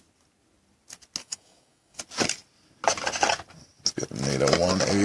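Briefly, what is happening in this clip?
Plastic rustling, scraping and small clicks as a trading card is handled in a clear plastic sleeve and rigid toploader, in short bursts with pauses between.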